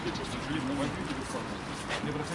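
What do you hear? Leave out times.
Low voices in a brief exchange over steady street background noise, with a few sharp ticks of footsteps on wet, slushy paving.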